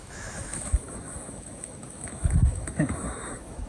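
A few footsteps on a leaf- and twig-strewn forest floor in a quiet wood: a light click about a second in, then a heavier low thud or two about halfway through.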